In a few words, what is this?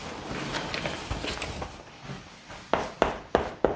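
chalkboard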